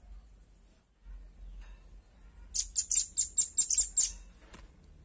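Velvet-fronted nuthatch calling: a fast run of high, sharp chit notes, about six a second for a second and a half, with one more note half a second later.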